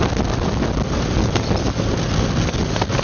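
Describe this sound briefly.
Motorcycle engine running at a steady road speed, with wind rushing over the microphone.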